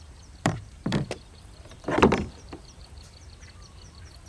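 Gear being handled in a kayak, the paddle set down and the fishing rod taken up: a couple of short knocks in the first second and a half, then a louder, longer noise about two seconds in.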